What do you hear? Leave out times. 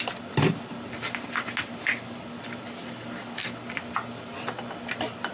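Scattered clicks, knocks and light clinks of household items being picked up and set down.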